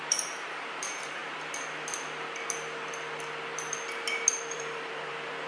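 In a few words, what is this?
clinks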